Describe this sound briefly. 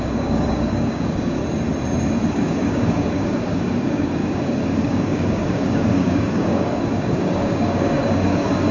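Stadler Flirt 3 (BR 429) electric multiple unit pulling out past the platform, wheels rolling on the rails with a steady high whine from its electrics.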